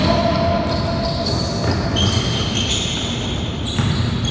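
Basketball game play on a wooden gym floor: the ball bouncing in knocks, with high squeaks of sneakers on the court.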